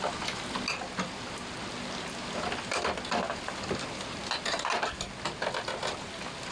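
Irregular plastic clicks, taps and scraping as the plastic side cover of an Epson L3110 printer is worked into place beside its ink tank, over a steady hiss. The sound cuts out briefly near the end.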